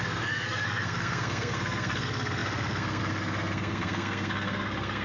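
Passenger trawler's engine running steadily while the boat is under way, a continuous low drone.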